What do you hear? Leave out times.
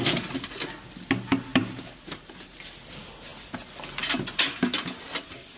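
Gloved hands handling and fitting small metal pump parts.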